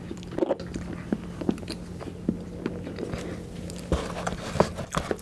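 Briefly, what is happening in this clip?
Close-miked eating sounds: wet chewing and mouth smacks on soft cream cake, with crunchy bites and clicks and scrapes of a spoon against a plastic cake tray.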